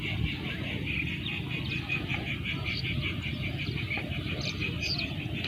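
Frog calling: a steady, rapid, high-pitched pulsed trill, over low background noise.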